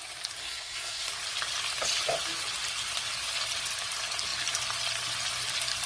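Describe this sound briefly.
Vienna sausages and chopped vegetables sizzling steadily as they sauté in a nonstick frying pan.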